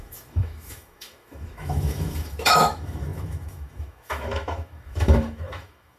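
Kitchen utensils and dishes clattering as someone rummages off-camera for measuring cups: a run of clinks and knocks, with one sharp loud knock about five seconds in.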